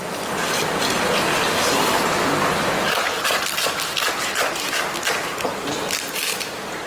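A long knife slicing along a raw tuna loin, trimming off a strip of skin and sinew: a run of short wet crackles and ticks starting about two and a half seconds in, over a steady faint hiss.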